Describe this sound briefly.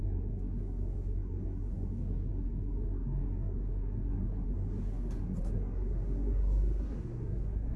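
Mitsubishi Fuso Canter's 3.9-litre turbo diesel idling steadily, heard from inside the cab, its low hum shifting slightly in pitch a few times.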